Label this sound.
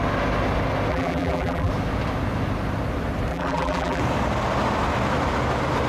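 truck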